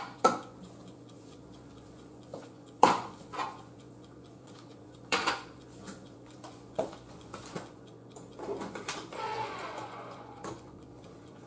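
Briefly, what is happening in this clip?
Electric can opener opening a can of green beans. First come clicks and knocks as the can is fitted.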